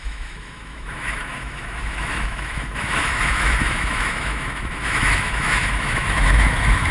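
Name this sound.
skis on snow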